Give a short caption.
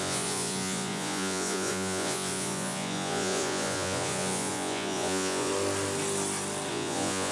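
Log-rounding machine running.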